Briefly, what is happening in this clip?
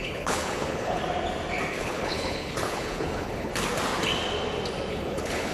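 Badminton rally in a large hall: several sharp racket-on-shuttlecock hits at uneven intervals, with short squeaks of court shoes and a murmur of voices from other courts.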